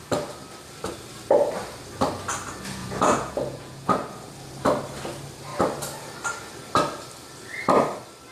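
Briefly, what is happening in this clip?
Wooden pestle pounding boiled bananas in a stainless steel pot, mashing them into nilupak.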